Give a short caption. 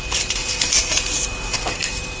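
Folded paper owner's manual being unfolded by hand.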